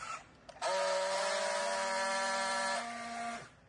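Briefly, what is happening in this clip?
Battery-powered handheld strapping tool on a bale's plastic strap.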